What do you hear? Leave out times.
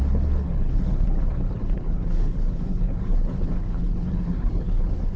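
Vehicle driving along an unsealed gravel road: a loud, steady low rumble of engine and tyre noise.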